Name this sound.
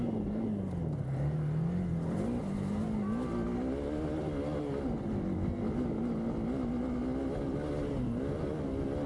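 motorcycle engine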